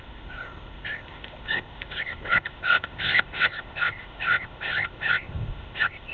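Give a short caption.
Birds calling.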